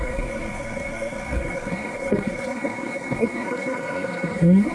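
Steady electric hum made of several even tones, with a few light knocks and a short rising squeak near the end.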